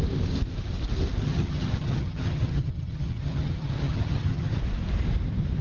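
Wind buffeting the phone's microphone in a loud, unsteady low rumble, over the hiss of ocean surf breaking on the beach.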